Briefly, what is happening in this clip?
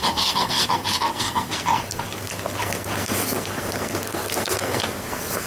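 Chihuahua panting in quick, rhythmic breaths, in two long bouts.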